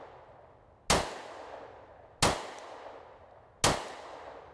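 Three single pistol shots from a Glock 27 in .40 S&W, evenly spaced just under a second and a half apart, each trailing off in a long echo.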